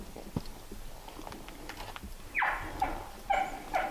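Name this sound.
animal call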